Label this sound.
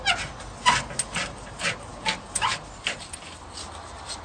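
hose clamp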